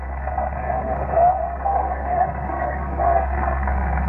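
20-metre single-sideband receive audio from an Icom IC-7000's speaker: band noise with a faint, garbled voice of a distant station sending its callsign. The sound is narrow and thin, like a telephone.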